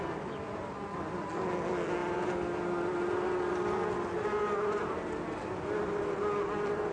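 Many bees buzzing around a large hive: a dense hum of many overlapping drones at slightly different pitches that waver and swell.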